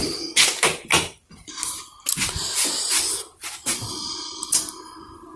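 Wall light switches being flipped: a few sharp clicks about half a second in, and two more later on. A faint steady hum sets in partway through.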